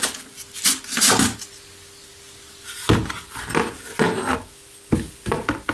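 Packaging being handled: cardboard and plastic wrap rustling, with the saw's parallel guide bar knocking and scraping against the box in a series of short bursts.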